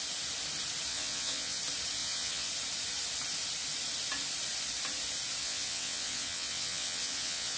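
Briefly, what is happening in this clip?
Sliced marinated beef and garlic sizzling in hot oil in a pan, stirred with a wooden spatula. A steady sizzle runs throughout.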